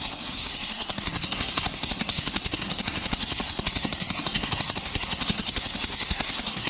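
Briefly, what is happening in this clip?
Engine-driven homemade circular saw bench running steadily as its large blade rips a teak log lengthwise: the engine's rapid, even firing under a continuous high hiss of the blade cutting through the wood.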